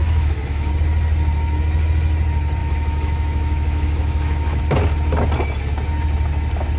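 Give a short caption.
Leach 2R-III rear-loader garbage truck's CNG engine idling steadily, with sharp knocks and clanks of trash and metal scattered throughout.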